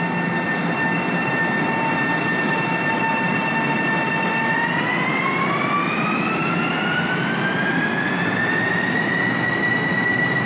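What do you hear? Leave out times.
Long Island Rail Road M7 electric multiple-unit train pulling out.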